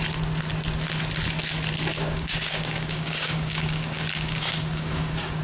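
Foil trading card pack crinkling and crackling as it is handled and torn open.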